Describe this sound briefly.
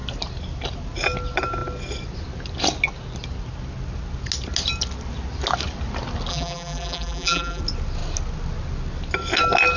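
Weimaraner's muzzle in a glass bowl of water, the water bubbling and sloshing.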